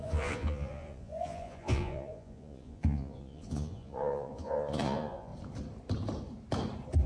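German shepherd puppy's claws and paws tapping on a concrete floor while it noses at a small rubber ball wedged against a breeze-block wall: a few scattered light taps and knocks, one a little louder near the end.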